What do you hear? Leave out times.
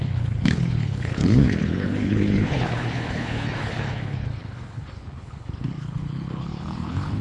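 Motocross bike engines revving up and down on the track, their pitch rising and falling again and again with the throttle.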